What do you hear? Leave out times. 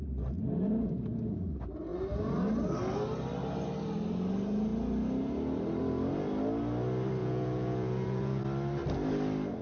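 Inside the cabin of a twin-turbo 5.0 Coyote V8 Mustang GT on a drag pass: the engine revs up and down in steps as it pulls through the gears.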